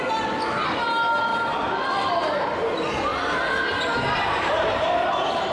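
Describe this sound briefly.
A handball bouncing on a sports-hall floor during play, among the voices of players and spectators.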